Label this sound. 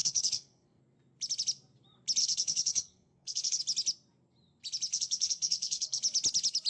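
leafbird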